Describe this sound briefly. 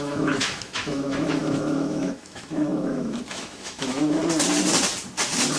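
Six-week-old Greater Swiss Mountain Dog puppies grumbling and growling at play.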